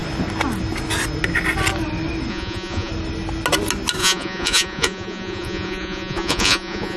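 Metal spoon tapping and scraping against an aluminium mess tin. A quick run of sharp metallic clinks comes about halfway through and a few more near the end, as rice and fried egg are knocked out into a bowl.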